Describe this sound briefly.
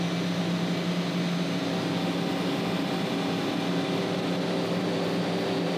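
Steady machine-shop hum: an even mechanical drone with a few held tones, with no cutting or other events in it.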